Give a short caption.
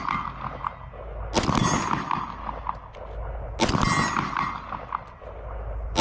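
Four shots from a Glock 29 Gen 5 10mm pistol.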